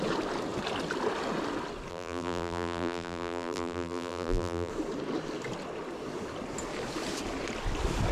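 Sea water washing steadily against a rocky shore, with a single dull thump about halfway through.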